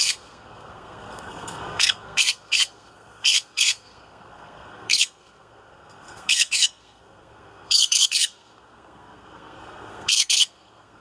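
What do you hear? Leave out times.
Pet conures calling.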